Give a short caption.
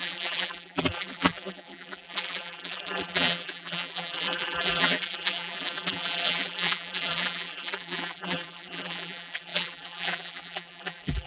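Dry fallen leaves crunching and rustling as a person crouches and shifts about in them and handles gear, with a few dull thumps.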